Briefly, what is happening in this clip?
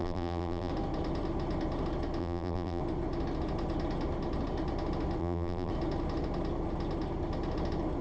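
Hastings DEMU's English Electric four-cylinder diesel engine running with its characteristic thump, heard from the motor coach's driving cab, together with the steady rumble of the train on the rails.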